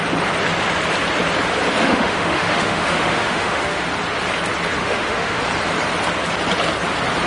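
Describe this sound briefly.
Wind on the microphone and choppy sea water, a steady rushing noise.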